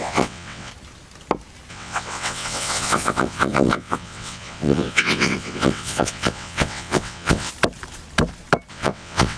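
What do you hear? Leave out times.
Knife chopping on a wooden board.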